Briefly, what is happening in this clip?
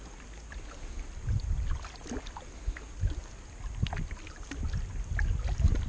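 Kayak being paddled: drips and small splashes of water from the paddle blades, with a few louder low thumps in the latter part.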